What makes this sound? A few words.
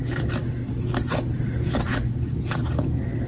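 trading cards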